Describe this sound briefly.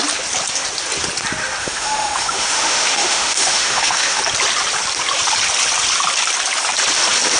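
Seawater sloshing and lapping against rock walls around a sea kayak, with small splashes and drips.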